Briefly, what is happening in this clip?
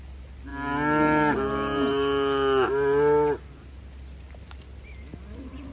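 Several domestic cattle mooing: about a dozen calls of varying length with pauses between, some overlapping.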